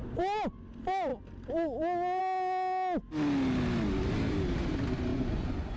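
BMW S1000RR inline-four engine revved in three quick blips, each rising and falling in pitch, then held high for about a second before cutting off about two and a half seconds in. After that comes a steady low running sound of the bike on the move, with wind noise.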